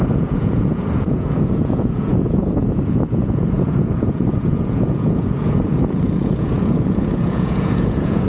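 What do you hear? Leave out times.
Motor scooter riding through city traffic: a steady rumble of engine, tyres and rushing air, with other vehicles passing close by.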